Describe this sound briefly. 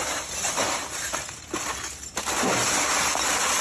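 Coconut-shell charcoal being processed: scattered clinks and knocks of hard charcoal pieces.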